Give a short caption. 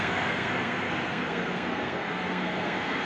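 Two coupled DM'90 'Buffel' diesel multiple units pulling away and running past.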